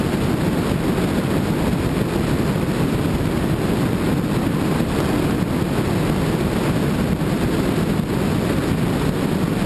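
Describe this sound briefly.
Motorcycle riding at a steady cruising speed: a constant rush of wind on the microphone mixed with engine and road noise.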